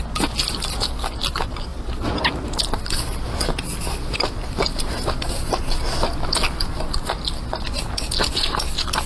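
Close-up chewing of stir-fried velvet antler mushrooms and rice, with many small, irregular crisp clicks as the food is bitten and chewed.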